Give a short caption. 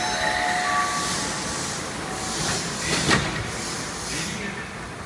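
An electric commuter train pulls into the station and brakes to a stop. A rumble from the approach gives way to the traction motors' whine falling steadily in pitch as it slows.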